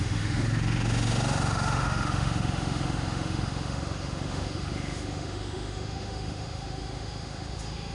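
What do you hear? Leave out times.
Outdoor ambience: a steady high insect drone over a low rumble.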